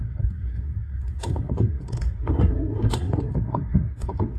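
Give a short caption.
Ratcheting clicks and metal clinks of a torque wrench and socket on the driveshaft-to-rear-differential flange bolts as they are run in and torqued to 57 ft-lb.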